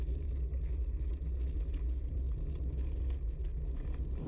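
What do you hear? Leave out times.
Wind buffeting the microphone of a bicycle-mounted camera, mixed with the rumble of road-bike tyres on a rough paved path: a steady low roar.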